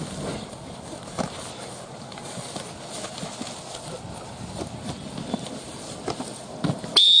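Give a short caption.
Outdoor training ambience: scattered thumps and knocks from players working with tackle bags and exercise balls, with faint distant voices.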